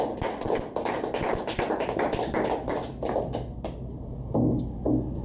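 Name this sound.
applause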